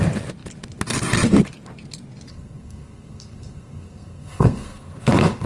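Utility knife slicing through packing tape along a cardboard box's seam, in a few scraping strokes, then a pause. Near the end come a couple of short, sharp, louder cracks as the knife breaks.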